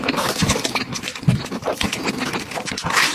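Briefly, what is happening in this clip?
Close-miked chewing and mouth sounds of a person eating fried, noodle-wrapped bread, with many small irregular crackly clicks.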